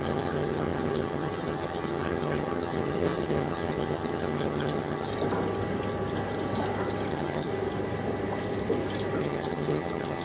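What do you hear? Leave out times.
Reef aquarium running: a steady wash of moving water with the even hum of its pumps, several tones held throughout, and an occasional faint click.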